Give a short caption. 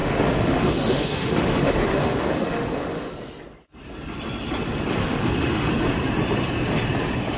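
R142 subway train running on the rails, with a steady rumble and high wheel squeal.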